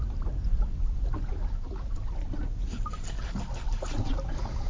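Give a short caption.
Water lapping and sloshing against the hull of a small fishing boat, over a steady low rumble.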